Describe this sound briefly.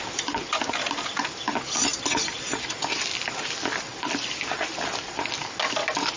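Chopsticks stirring and mixing a wet filling in an aluminium bowl: quick irregular clicking and scraping against the metal.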